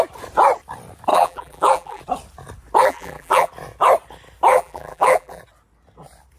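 A French bulldog barking about ten times, roughly two barks a second, then stopping about five seconds in. It is a guard dog barking at a stranger in its yard.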